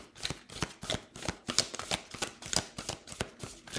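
A deck of oracle cards being shuffled by hand: a quick, irregular run of soft card clicks and slaps.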